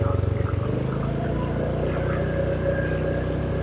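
Motorcycle engine running steadily at cruising speed, a faint low hum.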